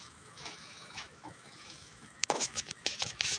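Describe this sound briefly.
Model diesel locomotive and freight cars running on the track.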